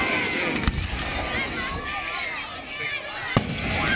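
Fireworks display: aerial shells bursting with sharp bangs, one about a second in and a louder one near the end, with low rumbling between them.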